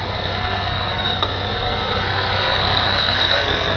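Toyota FJ Cruiser's V6 engine running with a steady high whine while the truck, tilted in a ditch, is winched out; engine oil has run to the low side and is burning off, which the crew puts down to the engine sitting tilted too long. One sharp click about one and a half seconds in.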